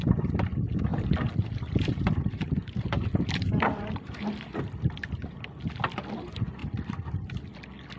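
Wind buffeting the microphone over open water, with scattered knocks, clicks and rustles of a fishing net being handled over the side of a small outrigger boat.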